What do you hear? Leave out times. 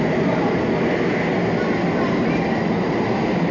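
New York City subway express train running along the platform: a steady, loud rumble and clatter of steel wheels on the rails.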